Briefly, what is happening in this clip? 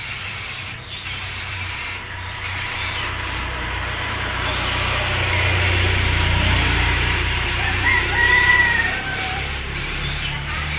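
Aerosol spray-paint can hissing in many short, repeated blasts as black paint is sprayed on in strokes.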